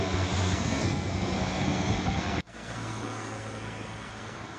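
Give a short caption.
Heavily loaded dump truck's diesel engine running with a loud, steady low drone as it climbs past at close range.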